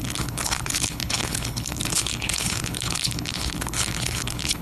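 Foil Wacky Packages sticker-pack wrapper crinkling as hands twist and tear it open, a dense run of sharp crackles.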